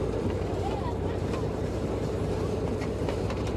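Boat engine running steadily, with faint voices of people around it.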